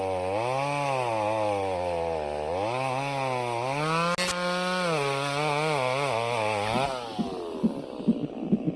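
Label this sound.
chainsaw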